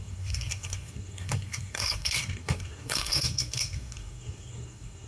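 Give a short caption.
Hard 3D-printed plastic parts clicking and scraping in the hands as a tight-threaded screw piece is twisted against its tube and pulled apart.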